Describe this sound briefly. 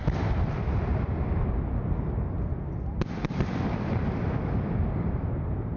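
Aerial fireworks shells bursting overhead in a professional display.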